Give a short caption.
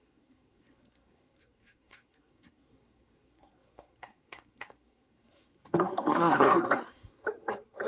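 A small plastic penguin toy is handled with faint clicks.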